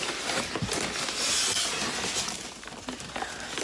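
Brown kraft-paper plant wrapping crinkling and rustling as it is handled, with scattered light clicks and a louder crinkle about one and a half seconds in.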